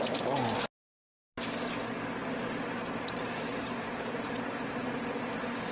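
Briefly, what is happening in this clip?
Engine coolant gushing from a disconnected EGR cooler coolant line on a 6.7L Cummins and splattering over the engine, because the cooling system was not drained first.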